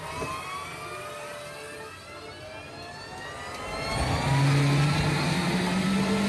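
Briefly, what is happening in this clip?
Gas-turbine air start unit from an F-4 Phantom starting up: a click.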